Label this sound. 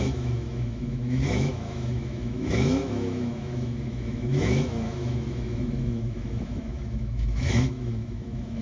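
car exhaust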